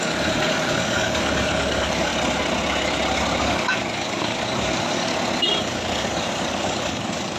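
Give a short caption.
Small tow truck's engine running as the truck drives off, fading steadily as it pulls away.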